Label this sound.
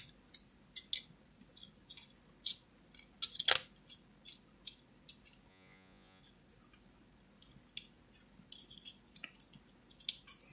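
plastic figure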